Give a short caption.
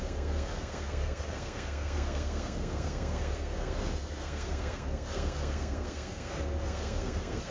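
Wind buffeting the microphone on a boat under way, over a steady rush of sea water, with a faint steady hum underneath.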